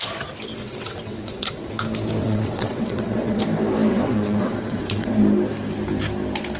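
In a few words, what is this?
plastic lids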